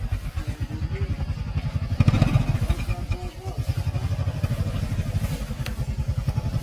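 Small motorbike engine running as the bike rides slowly, a steady rapid low putter with a brief easing of the throttle about halfway through.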